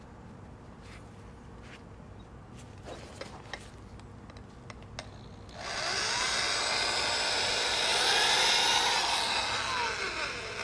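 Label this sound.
drill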